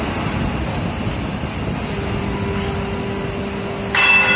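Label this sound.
broom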